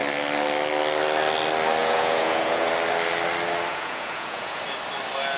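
Japan Airlines Boeing 767-300ER's twin General Electric CF6 turbofans running at low power as the airliner rolls past after landing. A steady layered engine hum dips in pitch in the first half-second, with a thin high whine above it, and it eases off in the second half.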